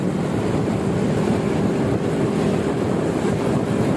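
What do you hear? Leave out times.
Motorcycle engine running steadily while riding along a road.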